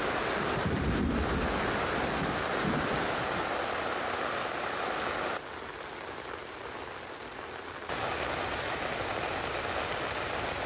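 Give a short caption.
Steady heavy rain falling, a continuous even hiss.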